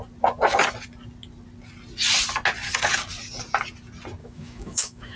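A paperback picture book being opened and its pages handled: several short rustles, a longer paper rustle about halfway through, and a sharp click near the end.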